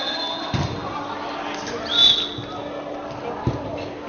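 Football kicked on indoor artificial turf: two dull thuds of the ball being struck, one near the start and one near the end, with a short, high whistle-like tone about two seconds in as the loudest sound, over players' distant voices.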